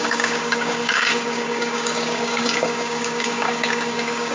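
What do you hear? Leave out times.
Bottled water being poured from plastic water bottles into an electric hot pot, a soft splashing pour with scattered crinkles and clicks of the plastic bottles.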